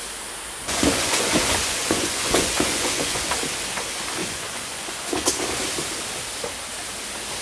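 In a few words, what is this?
knocks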